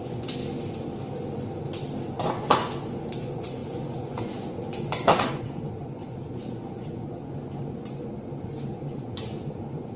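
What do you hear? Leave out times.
A knife and kitchen utensils clink and clatter against a large stainless steel tray, about six sharp knocks at irregular intervals, over a steady low hum.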